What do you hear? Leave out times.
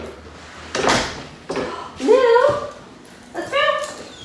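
Dogs whining and yipping in short high calls that rise and fall, scattered throughout.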